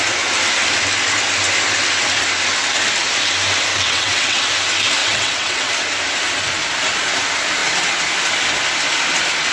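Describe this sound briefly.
O-gauge MTH Rail King Crusader locomotive and its passenger cars running along three-rail tubular track: a steady rolling rumble and rush of metal wheels and the DC can motor. The motor is powered from the AC track through a bridge rectifier in the tender.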